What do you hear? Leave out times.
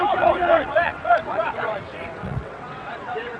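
Several voices shouting and calling out over one another from the sideline of a soccer match, indistinct.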